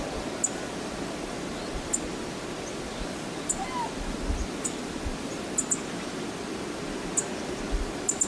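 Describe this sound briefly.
Open-air meadow ambience picked up by a wildlife webcam microphone.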